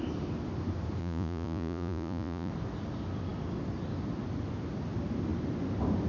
Beveren, België - doel
quite day in the little village of DOEL
DOEL has to disappear for the expansion of the port of Antwerp